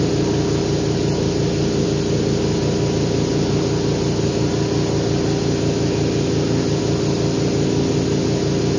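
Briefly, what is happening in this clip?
Air compressor running steadily for an airbrush, a constant hum with a fast, even pulse beneath it.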